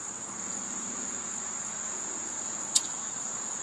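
Insects, likely crickets, trilling as one steady, high, unbroken tone. A single sharp click comes about three seconds in.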